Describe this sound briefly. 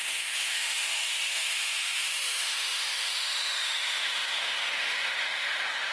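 Angle grinder with a thin cutting disc cutting into a 1045 steel bar held in a vise: a loud, steady grinding hiss of disc on steel.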